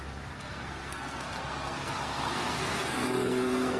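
Aston Martin V12 Speedster's twin-turbo V12 approaching and driving past slowly, swelling to its loudest about three and a half seconds in.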